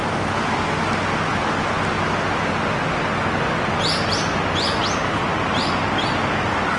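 A bird gives a quick run of about six short, high chirps about halfway through, over a steady outdoor wash of noise with a low hum that fades near the end.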